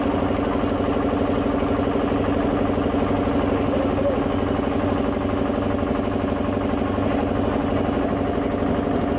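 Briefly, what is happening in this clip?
An engine running steadily at idle, a continuous unchanging mechanical hum.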